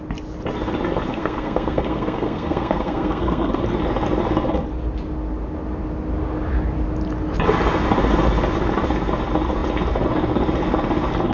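Hookah water base bubbling as smoke is drawn through the hose, in two long pulls of about four seconds each with a pause between them.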